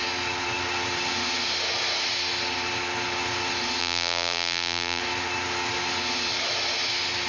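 Tormach PCNC 1100 CNC mill spindle turning a small carbide bull-nose end mill as it cuts aluminium, a cleanup pass in a pocket corner. A steady spindle whine over the hiss of the cut, with the cutting noise swelling and easing slowly.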